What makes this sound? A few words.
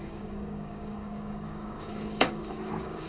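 lighter parts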